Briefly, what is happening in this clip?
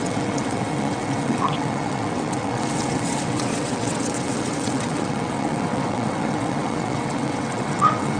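Urine stream splashing against a wall and onto leaves, faint over a steady background hum.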